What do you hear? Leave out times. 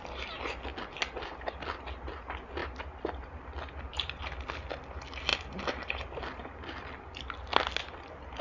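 Close-up crunching and chewing of crispy battered fried chicken, with many sharp, irregular crackles as the crust is bitten and torn.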